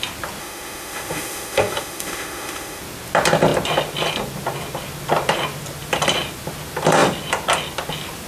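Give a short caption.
Irregular small clicks, taps and scrapes of mounting hardware (screws, washers, spacers and a metal bracket) being handled and a screw being turned in by hand with a Phillips screwdriver, with a few sharper knocks.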